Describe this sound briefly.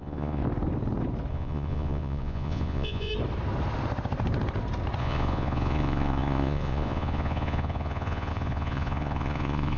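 Royal Enfield motorcycle engine running steadily under riding, heard from the pillion seat with wind rushing over the camera microphone.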